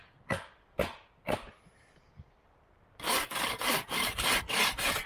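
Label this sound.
hatchet and saw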